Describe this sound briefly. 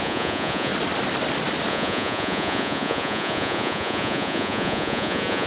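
Dense school of common carp spawning in shallow water, thrashing at the surface: a continuous mass of splashing and churning water.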